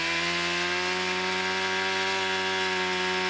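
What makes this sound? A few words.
chainsaw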